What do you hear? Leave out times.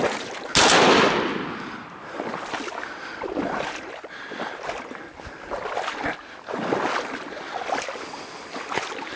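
Wading through shallow marsh water and dry reeds.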